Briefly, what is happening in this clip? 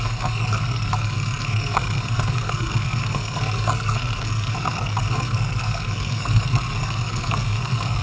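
Boat under way on the water with a steady low hum.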